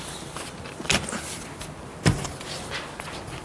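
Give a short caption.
A few sharp plastic clicks and snaps, five or so spaced out.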